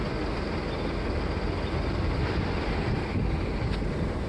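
Container truck (articulated lorry with trailer) driving past on the road, a steady low rumble with wind buffeting the microphone.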